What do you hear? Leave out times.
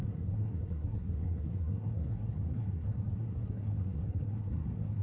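Airliner cabin noise on final approach, heard from a window seat over the wing with the flaps extended: the steady low rumble of engines and airflow, with a faint steady hum over it.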